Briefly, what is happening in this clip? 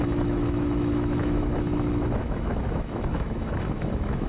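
Motorcycle engine running steadily at highway speed, with wind rushing over the microphone.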